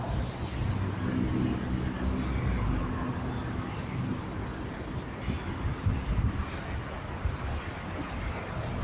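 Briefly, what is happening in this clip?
City street traffic: several car engines running, with a low engine hum that rises and fades as cars move off.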